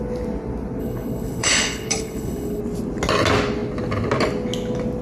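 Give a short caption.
Knife and fork clinking and scraping against a ceramic plate.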